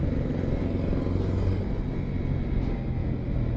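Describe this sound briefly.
Wind buffeting a helmet-mounted microphone at road speed, over the steady running of a TVS Apache RTR 200 4V's single-cylinder engine.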